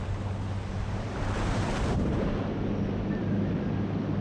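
Surf washing on the shore, one wave swelling up about two seconds in and falling away, with wind buffeting the microphone and a faint low hum underneath.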